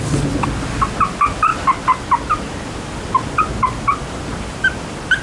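A 30-day-old long-coat Chihuahua puppy whimpering in short, high squeaks: a quick run of them about half a second in, a few more around the middle, and more again near the end.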